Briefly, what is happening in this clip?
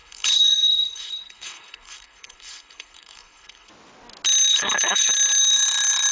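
Vintage Swiza mechanical alarm clock's alarm going off.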